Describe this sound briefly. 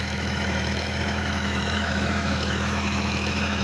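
Sonalika DI-50 RX tractor's diesel engine running steadily under load as it tills a field.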